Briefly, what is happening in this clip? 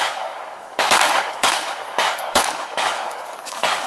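Pistol shots from a handgun fired in a timed course of fire.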